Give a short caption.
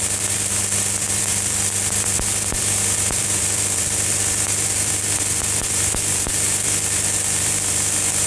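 Steady low mains hum and hiss with scattered sharp clicks at irregular intervals, the noise of a blank soundtrack rather than any sound of the race.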